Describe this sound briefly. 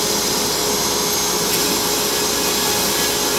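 A 4'x8' CNC router running a job: its Hitachi router spindle and the dust-collection vacuum on the head run together as a steady rushing noise with a constant tone through it.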